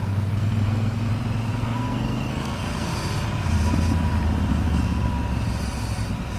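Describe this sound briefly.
Yamaha Super Ténéré adventure motorcycle's parallel-twin engine running at low road speed, its pitch rising and falling with the throttle, heard from the rider's own bike.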